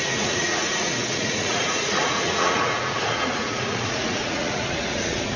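Gas heating torch flame hissing steadily as it heats a steel beam's flange to straighten welding distortion. A low rumble comes in near the end.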